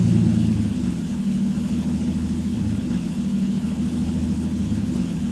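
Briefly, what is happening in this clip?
A Toyota Celica's engine idling.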